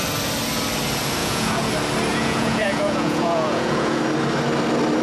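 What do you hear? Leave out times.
1993 Toyota Supra's turbocharged straight-six, on E85 with a single 7675 turbo, revving up hard through a dyno pull with a rising turbo whistle.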